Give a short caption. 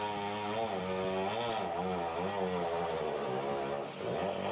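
A sawmill's saw running and cutting through a red meranti log.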